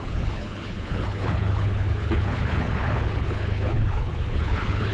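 Background chatter of people over a steady low hum and general outdoor noise.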